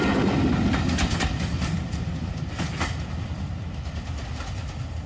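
Passenger coaches' wheels rumbling and clicking over the rail joints as the tail of a train passes close by. The sound fades steadily as the train draws away down the line.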